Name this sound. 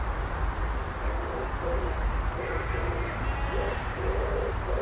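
pigeon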